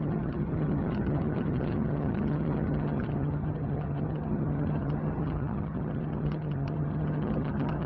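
Steady wind rumble on the microphone of a camera carried on a moving bicycle, with faint light ticks scattered through it.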